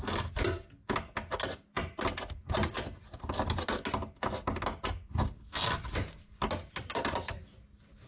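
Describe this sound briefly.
Irregular clanks, knocks and clicks of hand tools against metal plumbing fittings as a mixer tap is fitted and its nuts tightened.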